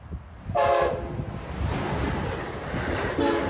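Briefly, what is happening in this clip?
Amtrak passenger train rushing past at speed, its horn sounded in several blasts.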